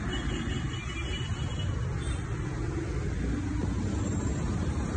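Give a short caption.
Steady traffic noise from a busy city road with cars, buses, auto-rickshaws and motorcycles, its sound mostly low in pitch and unbroken.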